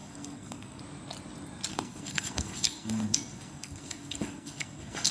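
A child chewing food, with scattered light clicks and knocks from steel plates and hands being moved about.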